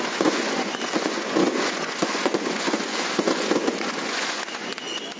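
Fireworks display: aerial bursts and crackling stars going off in a dense, continuous barrage of bangs and crackles, easing slightly near the end.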